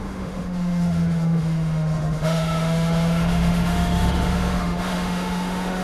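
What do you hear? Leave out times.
Toyota GT86 race car's 2.0-litre flat-four engine heard from inside the cockpit at race pace, its revs climbing steadily under throttle.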